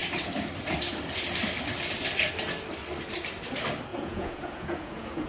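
Polecats scrabbling over corrugated plastic pipes and concrete: a busy patter of quick clicks and scratches for about four seconds, then quieter.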